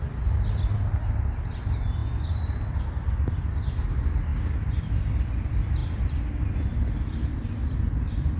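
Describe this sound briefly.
Songbirds chirping and calling in short, scattered phrases over a steady low rumble.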